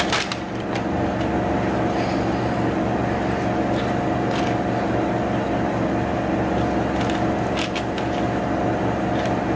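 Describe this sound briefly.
A steady, loud hum runs throughout. Over it come scattered light taps and clicks as a silicone pastry brush dabs olive oil onto rolled corn tortillas on a parchment-lined sheet pan.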